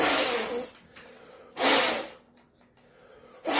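Hard breath blown across the top of a sheet of paper held at the lips, lifting the paper. It comes as a rush of air about a second long that thumps on the microphone as it starts, then shorter rushes about one and a half seconds in and at the end.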